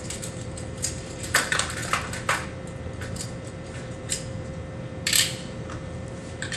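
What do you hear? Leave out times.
Metal handcuffs clicking and jingling as a cuff is ratcheted closed on a wrist: several short bursts of sharp clicks.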